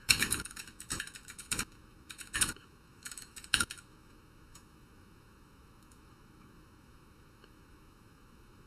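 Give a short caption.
Typing on a computer keyboard.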